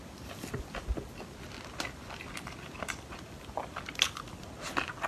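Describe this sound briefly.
A person biting into and chewing a flatbread wrap stuffed with duck meat: irregular crunches and mouth clicks.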